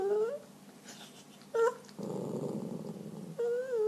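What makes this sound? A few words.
dog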